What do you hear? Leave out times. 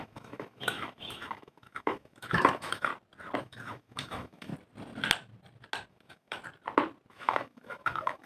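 Close-miked chewing of baked clay pot pieces: many sharp, irregular crunches as the brittle clay is ground between the teeth.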